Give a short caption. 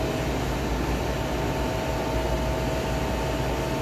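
Commercial kitchen ventilation fan running: a steady rushing noise with a steady whine over a low hum.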